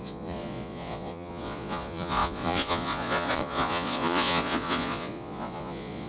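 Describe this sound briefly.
Small plastic construction bricks clicking and tapping as a minifigure drum kit is handled and pressed together.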